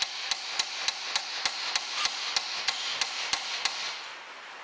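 Quick, evenly paced hammer blows on the end of an old screwdriver, about three a second, stopping about four seconds in. The screwdriver is seated in a seized Phillips screw that holds the brake disc to a Land Rover Freelander's front hub, and the blows are struck while the screwdriver is turned to break the screw loose.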